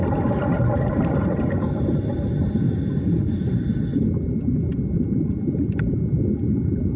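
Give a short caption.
Scuba diver breathing underwater through a regulator, picked up by the camera: a steady low bubbling rumble of exhaled air.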